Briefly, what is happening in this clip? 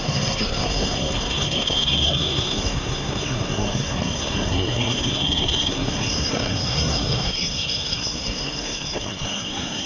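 Night insects chirping.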